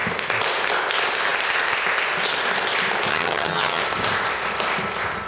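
Audience applauding: many hands clapping at once in a dense, even patter that eases a little near the end.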